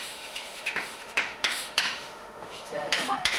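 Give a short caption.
Chalk writing on a blackboard: a dozen or so sharp taps and short scratchy strokes in an uneven run as letters are written.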